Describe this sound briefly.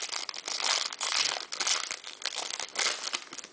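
Foil trading-card pack wrapper crinkling and tearing as it is pulled open by hand: a dense crackle.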